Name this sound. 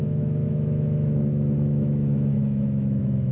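F1 engine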